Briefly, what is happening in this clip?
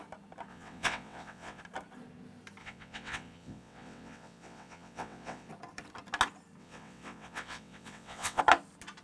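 Scattered light clicks and small knocks of a 4mm Allen key working the screws out of a cylinder mower's plastic side guard, with the guard being handled.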